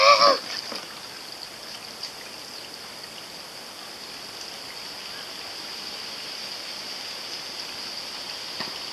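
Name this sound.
voice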